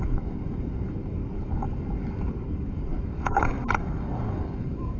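Low, steady rumble of wind on the microphone, with a short cluster of sharp clicks about three and a half seconds in as the spinning rod and reel are handled.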